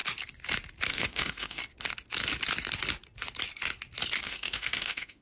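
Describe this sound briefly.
Volt V2 Square-1 puzzle being turned fast by hand.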